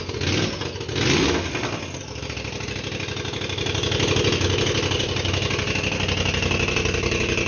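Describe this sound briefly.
Straight-piped Polaris RZR Turbo S engine starting and running, with a high whine that slowly falls in pitch.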